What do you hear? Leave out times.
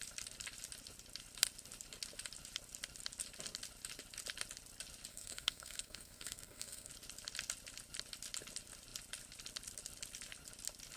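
Underwater ambience over a rocky seabed: a dense, steady crackle like frying.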